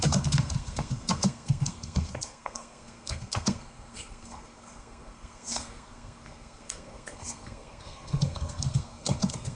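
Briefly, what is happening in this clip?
Typing on a computer keyboard: quick runs of key clicks in bursts separated by short pauses.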